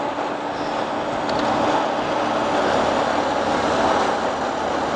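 Wind rushing over a helmet-mounted camera while riding a Honda X-Blade motorcycle at road speed, with its engine running steadily underneath.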